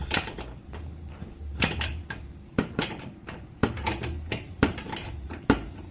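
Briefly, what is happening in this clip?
Irregular metallic clicks and clinks of a wrench working the nut off the lower mounting bolt of a Suzuki Satria FU's rear shock absorber.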